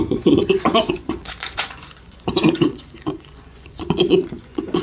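Crisp papad crackling and snapping in irregular bursts as it is broken apart by hand and crunched.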